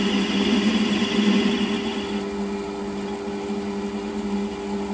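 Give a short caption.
Metal lathe running while a turning tool takes a light 3 thou cut on a model engine cylinder, giving a steady hum.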